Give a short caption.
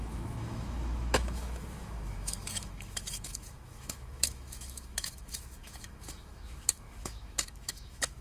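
Loose garden soil and clods being dropped and worked into a planting hole: crumbly rustling with many small knocks and crackles.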